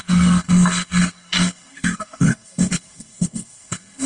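A hand screwdriver backing a screw out of a wooden board. It gives a run of short creaks and scrapes, about two or three a second, which thin out to scattered clicks about halfway through.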